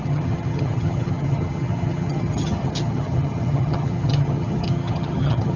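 Soldering a resistor lead into a circuit-board eyelet: a few faint, scattered ticks and crackles of solder flux spitting under the iron, over a steady low hum.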